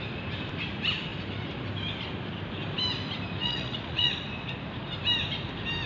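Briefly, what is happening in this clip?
Outdoor forest ambience.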